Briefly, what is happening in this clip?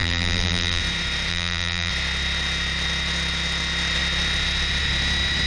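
ESKY Belt CP V2 electric RC helicopter in flight, heard close up from the keychain camera it carries.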